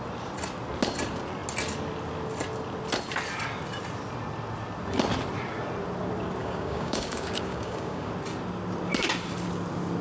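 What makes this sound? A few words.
sledgehammer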